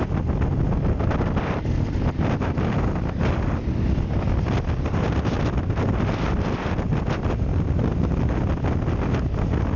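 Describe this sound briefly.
Steady wind rushing over the microphone of a BMW F 850 GS motorcycle under way, with its parallel-twin engine and road noise running underneath, mostly low in pitch.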